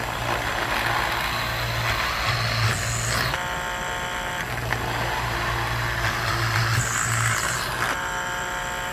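Homemade mini electric drill, a small DC motor in a plastic tube driving a fine bit through a brass chuck, drilling into a block of wood. A steady motor whine turns rough and noisy while the bit cuts, twice for a few seconds with a short clean free-running whine between, then a clatter near the end as the bit bites again.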